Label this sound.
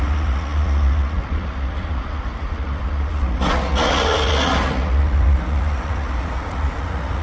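vehicle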